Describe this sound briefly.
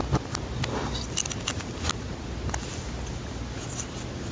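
Plastic Lego Technic pieces being handled and pressed together.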